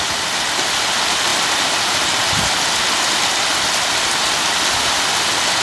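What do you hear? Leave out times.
Steady rushing of running water, an even hiss with no rhythm.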